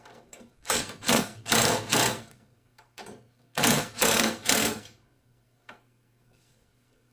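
Cordless drill/driver running in short bursts as it drives bolts through a caster's mounting plate into a sheet-steel tool cart base. There are two main runs, one starting a little over half a second in and one about three and a half seconds in, with a faint steady hum between them.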